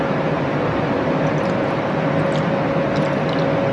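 Lime juice being poured from a bottle into a small metal bar jigger: faint soft drips and ticks in the middle, over a low steady hum.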